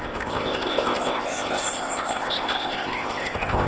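Water pouring in a thin stream from a bamboo spout, trickling and splashing steadily.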